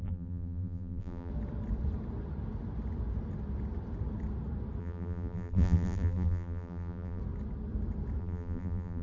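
Motorcycle at expressway speed: a steady low rumble of wind, engine and tyre noise on the rider's microphone. It grows louder for a moment about five and a half seconds in, as a lorry is passed alongside.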